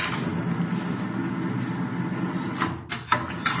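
Steel tube being bent around the scroll die of a hand-operated bending machine: a steady grating of metal on metal for about three seconds, then a few sharp metallic clicks near the end.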